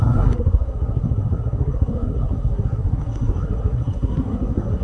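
Motorbike engine running steadily while riding, a rapid even train of firing pulses.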